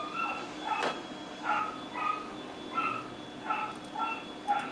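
Dog barking in a steady string of high-pitched barks, about two a second, at a vacuum cleaner that is running. A single sharp click comes about a second in.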